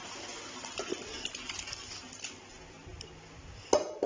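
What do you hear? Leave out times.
Boiled long-grain rice and its hot cooking water poured from a pot into a stainless steel colander, the water splashing and draining through with a few light metal ticks.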